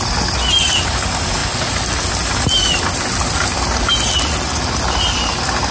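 Spray of water from a garden hose pattering onto the soil of a seed-starting cell tray and the wooden deck around it, a steady hiss. One sharp tap about two and a half seconds in, and a few short bird chirps over it.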